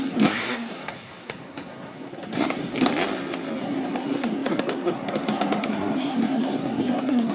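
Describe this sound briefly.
Off-road motorcycle engine revving up and down over and over while the bike is worked over a tyre obstacle, with crowd voices and shouting throughout.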